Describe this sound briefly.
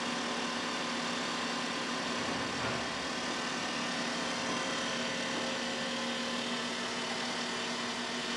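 Bridge saw running and cutting into a slab of nano crystallized white glass: loud, steady machine noise with several held tones that does not let up.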